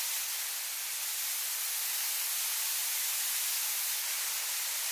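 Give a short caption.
Ingersoll Rand rotary screw air compressor running with a steady hiss of air and machine noise. It runs normally, though it falls short of pressure when it unloads; the owner suspects the inlet valve, as oil is blowing back into the inlet.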